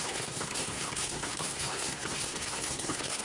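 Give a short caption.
NODA stationary petroleum engine running, a steady rapid clatter of clicks and knocks from its moving parts.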